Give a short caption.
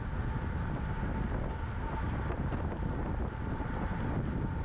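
Wind rushing over the microphone of a camera on a road bike moving at around 25 mph, a loud steady roar, with a thin steady whine running through it.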